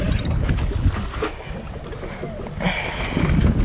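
Wind buffeting the microphone on a boat at sea while a Penn spinning reel is cranked against a heavy hooked fish, with a brief whine about three seconds in.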